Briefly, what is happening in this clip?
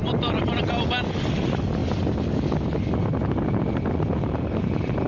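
Wind rushing over the microphone together with the steady noise of a vehicle moving along a road.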